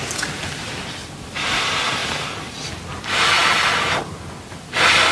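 Three soft breathy puffs, each under a second, from a person drinking from a bowl of something hot.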